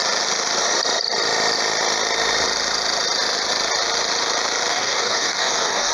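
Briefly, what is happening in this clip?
Electric jigsaw running steadily, its blade sawing through the wooden pandeiro hoop to open a slot for the jingles.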